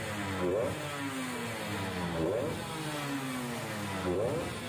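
Underbone road-race motorcycle engine with a racing exhaust, held on a stand and blipped on the throttle. Three sharp revs about two seconds apart, each sinking back slowly toward idle.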